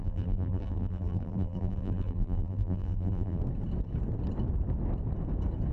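Raleigh Ascent mountain bike ridden over a loose dirt track: a steady rumble of wind on the chest-mounted camera, with the tyres crunching and the bike rattling in many small clicks.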